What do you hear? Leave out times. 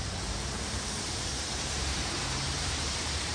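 Strong wind blowing over the microphone: a steady rushing noise with heavy low buffeting.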